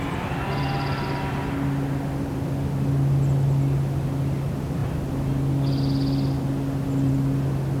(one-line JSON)
{"title": "Sherwood Forest - Spring", "date": "2002-04-23 13:41:00", "description": "Dappled sunlight on a spring afternoon brings peaceful tranquility to the 'burbs, living here in status symbol land.\nMajor elements:\n* Leaf blowers\n* Lawn mowers\n* Birds, dogs, insects\n* Planes, trains & automobiles\n* Distant shouts from the elementary school playground\n* My dog settling down in the sun", "latitude": "47.79", "longitude": "-122.37", "altitude": "106", "timezone": "America/Los_Angeles"}